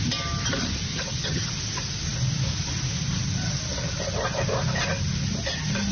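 Spice paste sizzling in an aluminium pot while a metal ladle stirs it, scraping now and then against the pot over a steady frying hiss.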